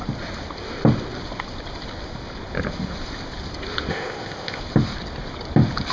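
Domestic pigs rooting and feeding in hay, with a soft rustle under three short, low grunts: one about a second in and two close together near the end.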